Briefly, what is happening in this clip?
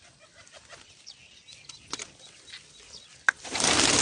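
A flock of domestic pigeons feeding from a hand, with faint pecks, shuffles and soft bird sounds.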